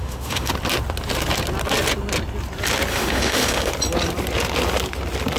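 Thin plastic bag crinkling and rustling in irregular bursts as it is handled and drawn out of a steel tin of granular thermite powder.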